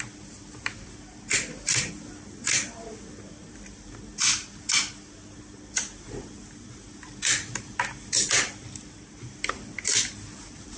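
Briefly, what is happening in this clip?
Toggle switches and control sticks of a RadioLink AT9S Pro radio transmitter being flicked and pushed to their limits: an irregular run of sharp clicks, some louder than others.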